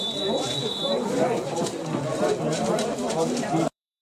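Referee's whistle blown in one high, steady blast of about a second, signalling half-time, over the voices of players and spectators. The sound cuts off abruptly just before the end.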